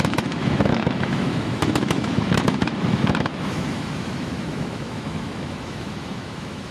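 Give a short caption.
Fireworks display.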